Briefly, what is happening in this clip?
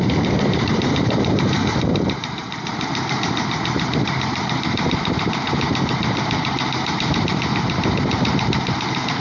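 Deutz-Fahr tractor's diesel engine running while it pulls a New Holland BR6090 round baler picking up paddy straw, the engine and the baler's machinery sounding together. The sound swells and eases a little.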